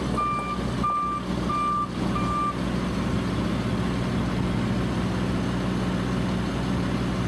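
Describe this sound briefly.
Sperry rail-inspection hi-rail truck running on the track with a steady engine hum.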